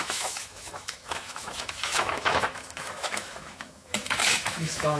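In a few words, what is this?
paper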